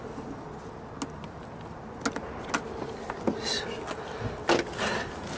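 Gloved hands handling a car's wiring harness and plastic connectors: scattered clicks, rustles and short scrapes, the loudest a scrape about four and a half seconds in. A steady hum runs underneath.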